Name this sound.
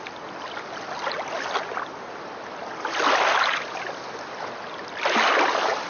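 waves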